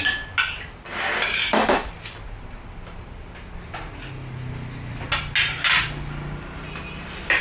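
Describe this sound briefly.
Cutlery clinking and scraping against ceramic plates and bowls as two people eat, in irregular knocks and scrapes.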